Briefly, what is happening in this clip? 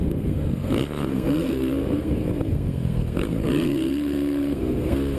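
Honda CRF450R's single-cylinder four-stroke engine being ridden hard around a motocross track.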